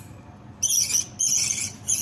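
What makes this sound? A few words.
budgerigar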